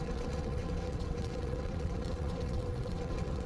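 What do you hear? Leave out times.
Car engine and road noise heard from inside the cabin: a steady low rumble with an even hum over it.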